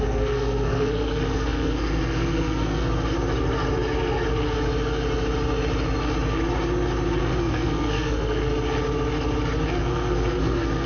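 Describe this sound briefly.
Purse seine fishing boat's engine running steadily, with a whine that wavers up and down in pitch.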